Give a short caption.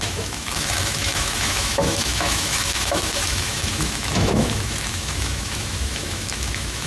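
Scrambled eggs and salami sizzling in a nonstick frying pan, with a slotted spatula scraping and scooping through them and a few short knocks.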